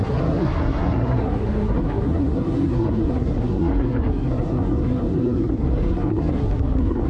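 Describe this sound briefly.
Outboard motor running steadily at speed, driving a small open fishing boat across a choppy sea, with the rush of water and wind on the microphone.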